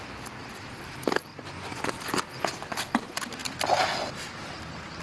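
Shoes stepping and scuffing on concrete with scattered knocks as a man staggers, then a louder scraping impact about three and a half seconds in as he falls onto the pavement.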